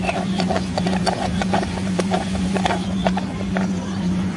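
Toy plastic screwdriver turning a plastic screw in a take-apart toy train, making small irregular plastic clicks and taps. A steady low hum runs underneath.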